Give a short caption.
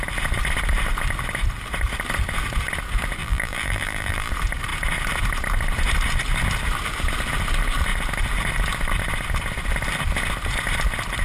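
Mountain bike ridden over a bumpy dirt singletrack, heard through an on-board action camera: a constant rumble of tyres on dirt with frequent rattling jolts of the bike, and wind on the microphone.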